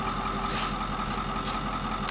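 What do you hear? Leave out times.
Vehicle engine idling steadily, a constant hum, with a few short faint rustling sounds over it.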